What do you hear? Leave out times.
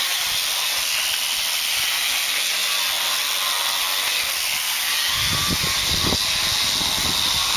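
A handheld electric disc grinder sanding paint off a concrete pool wall, running with a high whine that sags and recovers as the disc is pressed into the wall.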